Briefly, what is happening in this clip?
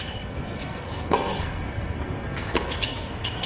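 Tennis rally on a hard court.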